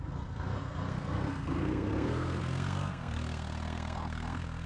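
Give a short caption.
All-terrain vehicle engine being ridden hard, its revs climbing and dropping back again and again.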